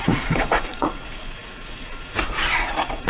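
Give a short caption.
Chef's knife sawing through raw beef chuck on a plastic cutting board.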